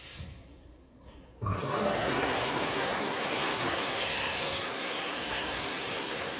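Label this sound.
hand dryer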